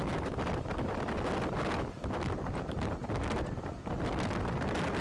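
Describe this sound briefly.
Wind buffeting the microphone.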